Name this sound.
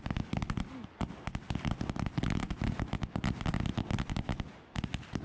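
firecracker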